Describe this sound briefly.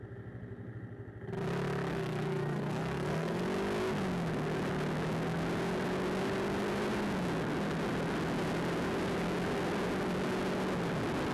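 Motorcycle ride recorded through a handlebar-mounted dash camera's microphone.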